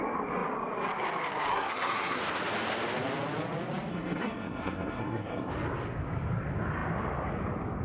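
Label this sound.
jet engine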